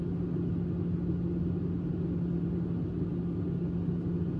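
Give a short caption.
Steady cabin noise of a Boeing 737-800 in cruise flight, heard inside the cabin over the wing: the low, even rush of its CFM56-7B jet engines and airflow, with a steady low hum running through it.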